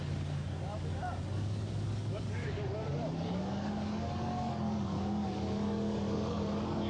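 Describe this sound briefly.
Engine of a lifted mud-bogging pickup on oversized tires, revving up and down as it churns through deep mud and water.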